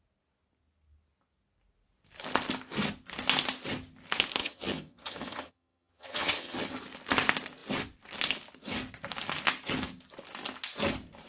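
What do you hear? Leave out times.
Hands squeezing and kneading a crunchy, bead-filled slime, giving dense crackling and crunching. It comes in three long stretches broken by two short silences.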